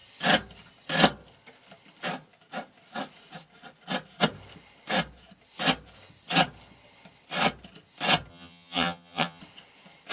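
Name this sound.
knife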